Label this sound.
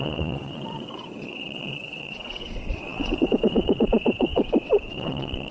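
arctic fox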